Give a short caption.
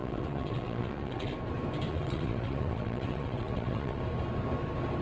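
Inside a moving bus: the engine drones steadily under road rumble, with a faint steady whine above it.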